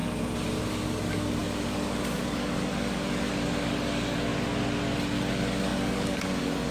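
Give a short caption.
Restored 1911 GE 'kidney oscillator' electric desk fan running steadily while oscillating: an even motor hum with several steady tones under the rush of air from the brass blades.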